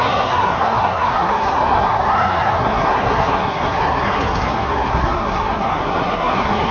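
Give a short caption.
Highway traffic passing at speed: a steady rush of tyre and engine noise from cars and trucks.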